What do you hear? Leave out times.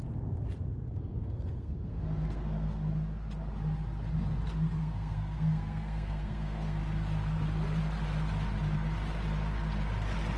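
First scattered clicks and knocks of gear being handled aboard a boat.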